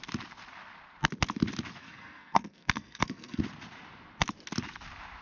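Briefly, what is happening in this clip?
Gunfire from several shooters firing at once: irregular, overlapping shots, often in quick clusters, each with an echoing tail that dies away.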